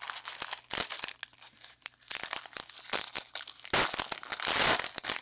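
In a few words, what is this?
foil wrapper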